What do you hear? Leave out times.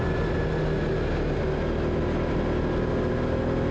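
Linhai 500 ATV's single-cylinder four-stroke engine running under way, its pitch rising and falling with the throttle.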